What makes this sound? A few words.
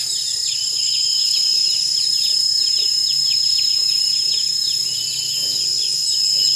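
insects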